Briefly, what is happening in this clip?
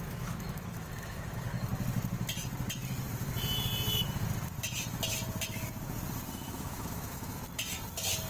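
Metal spatula scraping and clanking against a large steel wok as fried rice is stirred and tossed, in irregular runs of quick strokes, over a steady low rumble.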